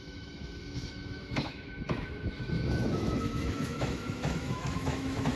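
ICF-built MEMU electric multiple unit train moving past close by, its wheels clicking over the rail joints above a rumble that grows louder about three seconds in. A thin whine of steady tones steps down in pitch as it goes.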